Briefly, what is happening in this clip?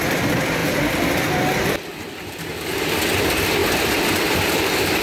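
Lionel O-gauge model trains running on tubular three-rail track and switches: a steady rumble of wheels and motors.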